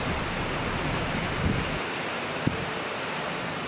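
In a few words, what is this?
wind and rain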